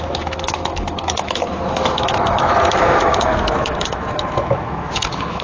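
Flounder flopping on a concrete bridge deck: a run of sharp slaps and taps, thinning out near the end.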